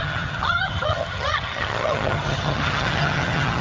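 Water rushing and splashing down a water slide under an inner tube, with wind buffeting the microphone. A woman laughs and whoops in short bits during the first half or so.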